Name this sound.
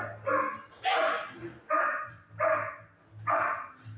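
dog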